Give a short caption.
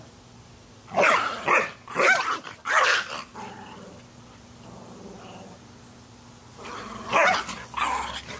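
A Yorkshire terrier and a husky growling and barking at each other as they fight.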